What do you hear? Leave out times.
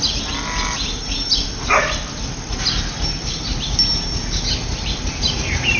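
A steady, high-pitched insect drone.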